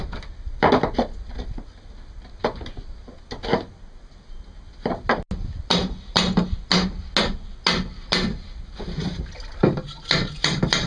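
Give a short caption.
A series of sharp knocks from parts of a boat's propeller-shaft assembly being knocked into place.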